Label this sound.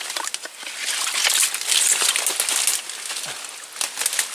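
wading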